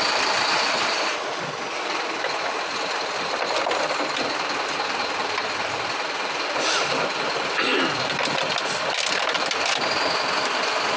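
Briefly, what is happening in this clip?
Vehicle engine and traffic noise heard from a vehicle crawling in congested street traffic.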